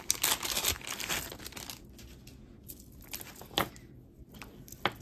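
Packaging crinkling and rustling as it is handled for about two seconds, then a few light clicks and taps.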